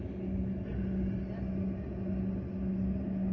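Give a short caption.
Steady cabin drone inside a Mitsubishi CRJ-200 regional jet taxiing, from its two rear-mounted GE CF34 turbofans at taxi power, with a low rumble underneath and a few faint clicks.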